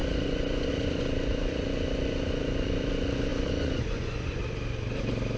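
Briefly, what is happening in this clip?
Motorcycle engine running under way over a steady low rumble.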